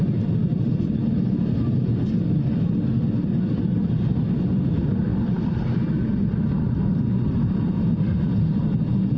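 Vintage open tram rolling along street rails: a steady low rumble of wheels and running gear.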